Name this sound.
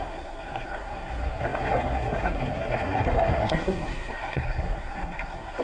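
water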